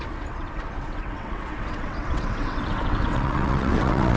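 Riding noise from a bicycle in motion: a steady rushing hiss over a low rumble of wind on the microphone, growing louder toward the end.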